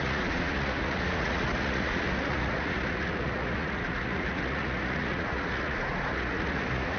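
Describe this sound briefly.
Electric motor and pusher propeller of a MiniTalon FPV plane running at steady throttle in flight, heard through the onboard camera's microphone with wind noise.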